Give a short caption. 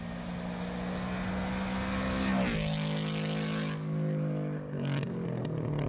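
Exhaust of a 2023 Toyota GR86's flat-four boxer engine with catless unequal-length headers, heard in several short roadside clips cut together.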